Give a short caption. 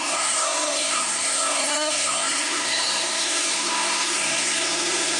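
Half-inch-shank router mounted under a router table, running steadily with a whine.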